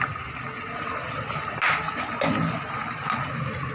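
Chicken simmering in coconut milk in a pot on a gas stove, a steady hiss broken by sharp clinks against the pot, the loudest about two seconds in. Near the end the glass lid is set on the pot with a clink.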